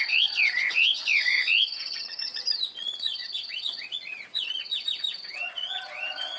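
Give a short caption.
Chinese hwamei singing.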